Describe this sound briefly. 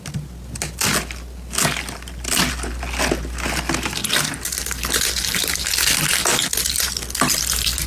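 Hands pressing and squeezing slime in a bowl: rapid sticky pops and crackles.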